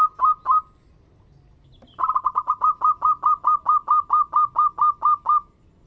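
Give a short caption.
Zebra dove (perkutut) calling in bursts of quick, staccato notes.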